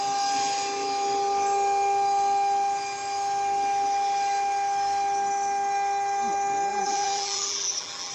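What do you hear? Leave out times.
CNC router spindle whining steadily while its bit mills through acrylic sheet and aluminum-plastic composite panel.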